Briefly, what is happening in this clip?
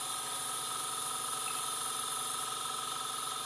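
An airbrush compressor running steadily.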